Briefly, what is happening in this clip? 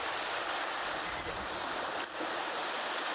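Small Baltic Sea waves breaking and washing up a sandy beach: a continuous surf wash that swells and eases as each wave comes in.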